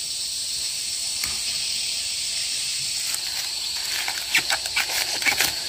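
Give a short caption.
Steady high-pitched chirring of insects, with several short bunches of clicks and rustles from something being handled.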